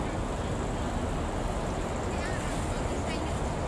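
Steady, loud outdoor city rumble of traffic noise, with faint voices in it near the middle.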